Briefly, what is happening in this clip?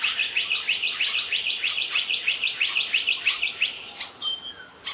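Woodland birds calling.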